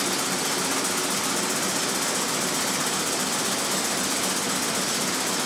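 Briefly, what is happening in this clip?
Warner & Swasey servo pindrafter running steadily as it draws wool slivers through its pins: an even, continuous mechanical chatter with no pauses.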